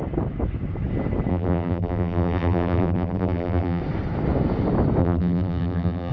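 Airliner's engines running steadily as the aircraft moves past, with a faint high whine in the first couple of seconds.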